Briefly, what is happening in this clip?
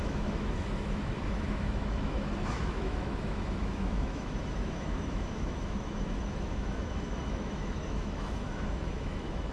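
Singapore MRT train running: a steady low rumble.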